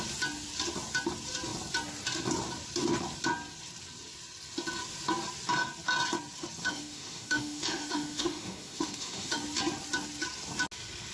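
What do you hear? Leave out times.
Sliced onions and mint leaves sizzling as they fry in ghee in an aluminium pot. A steel perforated ladle stirs them, clicking and scraping against the pot again and again.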